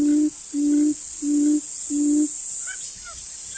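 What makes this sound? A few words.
quail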